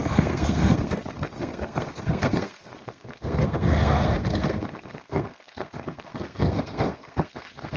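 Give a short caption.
Claas tractor running with a flail mulcher shredding dry maize stalks.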